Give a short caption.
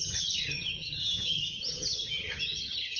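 Several songbirds singing at once, a dense chorus of overlapping chirps and trills that swells and ebbs but never stops.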